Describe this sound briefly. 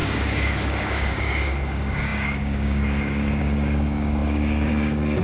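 Small single-engine propeller plane flying past, its engine a steady drone.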